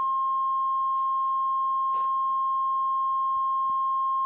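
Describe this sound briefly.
Bars-and-tone test signal.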